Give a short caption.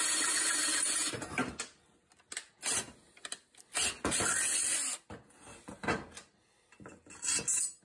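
Electric drill with a bit enlarging the existing bolt holes in the steel upper control arm, because the new ball joint's bolts are too tight to fit.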